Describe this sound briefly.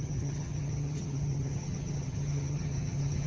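Car heard from inside the cabin: a steady low rumble of engine and road noise, with a thin, steady high whine and a few faint clicks.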